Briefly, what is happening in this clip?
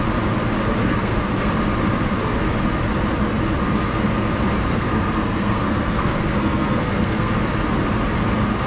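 Steady cabin noise of a Boeing 777-300ER taxiing with its GE90-115B turbofans at idle, heard from inside the cabin: an even rumble with a constant low hum and a steady mid-pitched tone.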